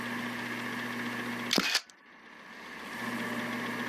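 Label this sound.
clicks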